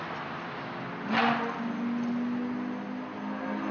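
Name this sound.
go-kart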